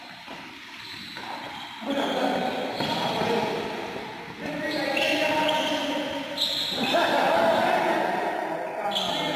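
Voices echoing in a large sports hall, over the hits of rackets on a shuttlecock during a badminton rally.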